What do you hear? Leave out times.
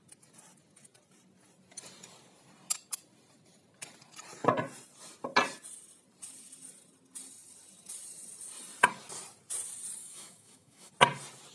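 Small steel hardware clinking and clicking: bolts, washers and nuts handled and an open-end wrench tightening nuts, with scattered sharp knocks as the parts are set down.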